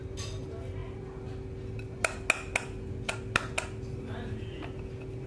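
Glass mixing bowl clinking sharply about six times in under two seconds, starting about two seconds in, as tofu cubes are tossed in flour by hand. A steady hum runs underneath.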